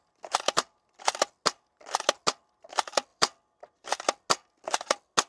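Manual pull-back toy gun being cocked and fired over and over, a quick cluster of sharp plastic clicks and snaps about every second, seven or eight times in a row.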